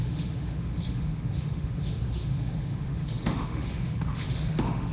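Two sharp knocks about a second and a half apart, past the middle, typical of a tennis ball being struck by a racket or bouncing on the court during a rally. Under them run a steady low rumble and repeated short high chirps.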